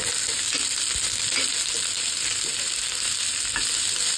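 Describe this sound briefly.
Whole spices, garlic and onions sizzling in hot oil in a stainless steel frying pan, with a metal spoon clicking and scraping against the pan as they are stirred.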